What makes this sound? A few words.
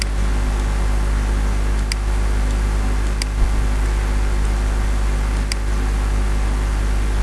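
mouse click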